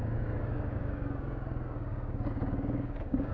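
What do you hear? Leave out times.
Fuel-injected dirt bike's engine running at low trail speed, the throttle opening and closing so the pitch rises and falls.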